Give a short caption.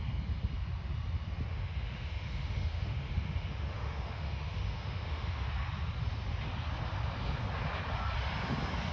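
Jet airliner's engines on final approach.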